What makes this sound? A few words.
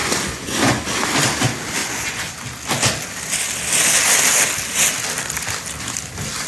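tissue paper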